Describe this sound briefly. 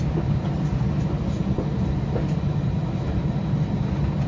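Cabin noise of an Airbus A321-200 taxiing slowly: a steady low rumble with faint steady high tones above it and a few light clicks.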